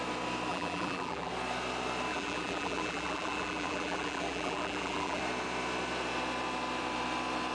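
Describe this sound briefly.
Freshly rebuilt Honda EV6010 generator engine running steadily just after its first start-up, with a steady high whine above the engine note.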